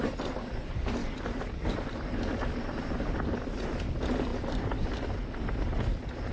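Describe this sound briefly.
Mountain bike riding down a loose, rocky trail: tyres crunching over gravel and stones and the bike rattling with many small knocks, over a steady wind rumble on the microphone.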